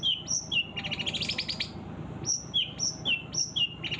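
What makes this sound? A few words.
long-tailed shrike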